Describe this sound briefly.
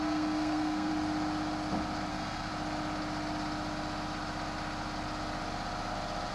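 Dump truck's diesel engine revved up and held at high speed to drive the hydraulic hoist while the tipper body is raised.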